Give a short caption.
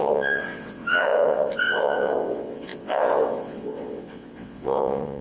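Shelter dogs barking in short, repeated barks.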